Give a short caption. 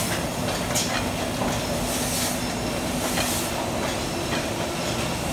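Book-binding machinery running: a steady mechanical hum under a fast, irregular clatter of clicks.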